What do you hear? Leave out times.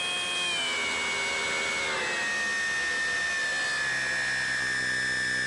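Small electric model-plane motor and propeller whining steadily in flight, the whine dropping in pitch in several distinct steps as the throttle comes down.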